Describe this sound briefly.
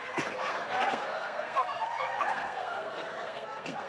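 An audience snickering and laughing, many voices overlapping in a dense, steady mass.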